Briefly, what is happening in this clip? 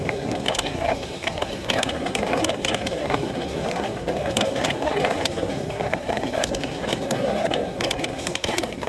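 Mountain bike rolling over a rough, muddy, rutted track.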